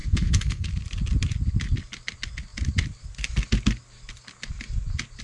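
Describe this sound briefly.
A crumpled rag dabbed and rubbed against a canvas, many soft thumps and scrapes.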